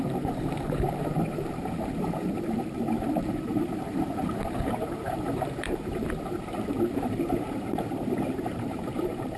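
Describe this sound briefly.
Muffled underwater noise picked up by a camera in a waterproof housing: a steady low rumble with gurgling bubbles in a dive pool.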